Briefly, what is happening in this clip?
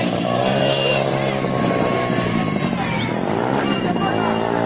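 Motorcycle engines running as motorbikes ride slowly through a dense crowd, with many voices shouting over them.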